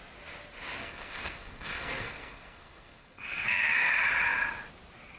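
A pug snorting and breathing noisily through its short, flat-nosed airway, a run of short breaths one after another. About three and a half seconds in comes a louder, drawn-out sound lasting over a second.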